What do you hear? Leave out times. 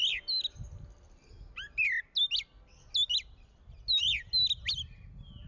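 Oriental magpie-robin singing loud.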